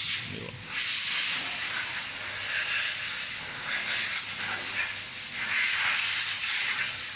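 Steady hissing noise with a faint steady hum underneath.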